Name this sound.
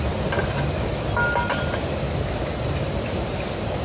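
forest ambience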